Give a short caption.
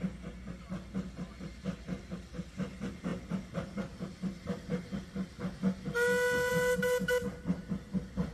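Steam locomotive.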